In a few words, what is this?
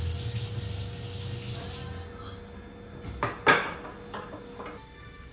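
kitchen sink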